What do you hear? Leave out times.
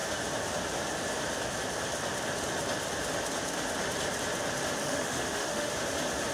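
Power looms weaving saree fabric, a steady, dense mechanical clatter.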